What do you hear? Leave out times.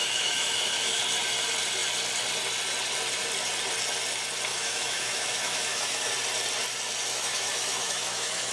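Toilet tank refilling after a flush through a Fluidmaster 400A fill valve: a steady hiss of water rushing through the valve with a high whine in it, and water splashing and churning into the tank.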